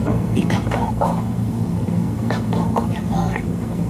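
A person whispering softly, with faint breaths and mouth sounds, over a steady low hum.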